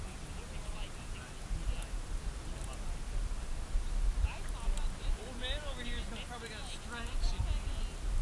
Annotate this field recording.
Fire near the campground. Lone Pine, CA, just under Mt. Whitney.